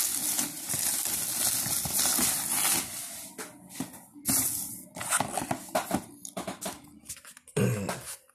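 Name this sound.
bubble wrap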